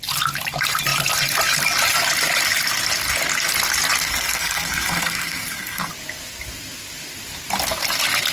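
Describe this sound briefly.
Homemade apple vinegar poured from a plastic tub into a funnel, splashing and trickling.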